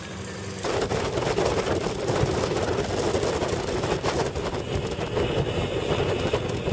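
Fishing boat's outboard motor idling, then opening up about half a second in; the boat runs at speed with a loud, steady rush of engine and water noise.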